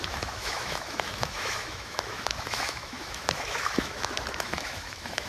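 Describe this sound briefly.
Legs wading through knee-deep floodwater in a street, with irregular splashing and sloshing at each stride.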